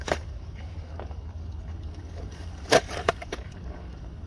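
Ice cracking and crunching: one sharp snap shortly after the start, then a louder cluster of snaps and clicks around the middle, over a steady low rumble.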